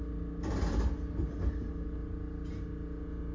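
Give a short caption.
Ichibata Electric Railway 7000-series electric train running, heard from inside the car.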